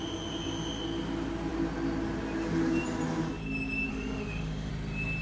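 Formula Renault 2.0 single-seater engines running steadily on the grid: a steady mechanical hum with a few thin, high whines over it. The sound changes about three and a half seconds in.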